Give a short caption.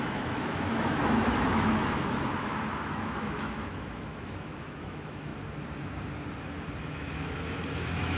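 Surround field recording of road traffic: vehicles passing one after another, their noise swelling and fading.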